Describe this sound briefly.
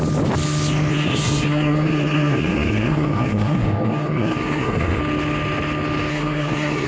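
Motorboat engine running steadily at speed, a constant drone, over the rush of spray along the hull and wind on the microphone.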